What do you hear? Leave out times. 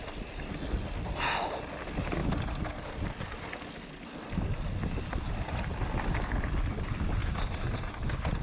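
Wind rushing over the camera microphone and the rumble and rattle of an enduro mountain bike riding down a dirt singletrack, with a few sharp knocks from the trail.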